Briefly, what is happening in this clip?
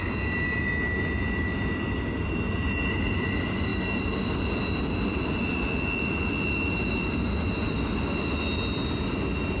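Double-stack intermodal freight cars rolling past with a steady low rumble.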